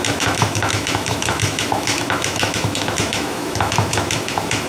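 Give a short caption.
Buttons of a Texas Instruments TI-84 Plus graphing calculator being pressed in quick succession while numbers are keyed in.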